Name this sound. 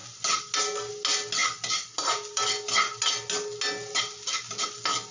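spatula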